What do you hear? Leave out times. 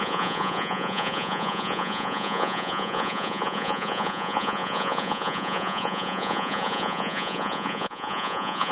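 Water from a small homemade cement waterfall fountain pouring in thin streams into the pool of water below: a steady splashing trickle.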